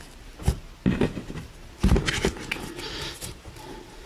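A deck of tarot cards being handled: a few quiet taps and clicks and a brief papery rustle about three seconds in.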